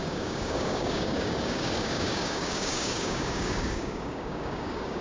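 Sea surf surging and washing against the shore, with wind buffeting the microphone. A wave swells up about half a second in and its wash hisses for a couple of seconds before easing off.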